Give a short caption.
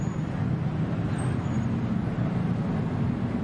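Steady rumble of road traffic, cars and engines passing close by.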